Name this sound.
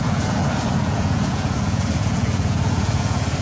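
road traffic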